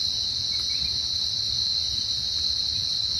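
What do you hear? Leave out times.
Crickets chirring in one steady, high-pitched chorus.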